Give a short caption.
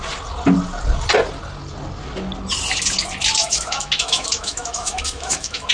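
Water running and splashing, with many fine drips and spatters.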